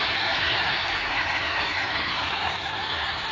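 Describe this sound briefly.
Tracked fire-fighting smoke-exhaust robot running steadily, its engine and blower making a loud continuous mechanical noise, with a hiss that slowly sweeps down and back up in pitch.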